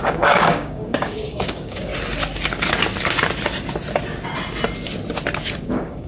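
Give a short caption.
Paper rustling as a small user manual and leaflets are lifted out of a cardboard box and their pages are flipped through, in a series of short rustles.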